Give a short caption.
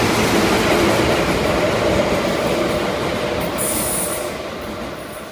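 Toei 10-300R-series subway train, its armature-chopper-controlled motors accelerating away from a station. A motor whine rises in pitch over the rumble of wheels on the rails.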